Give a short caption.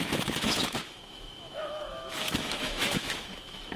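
Grass carp thrashing on a padded carp cradle inside the landing net: four bouts of sharp wet slaps and rattles, the last one short, with quieter spells between them.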